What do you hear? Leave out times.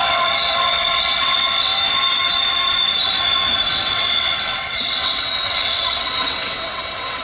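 Freight train of open box wagons rolling slowly through a curve, its wheels squealing against the rails with several high, shifting tones.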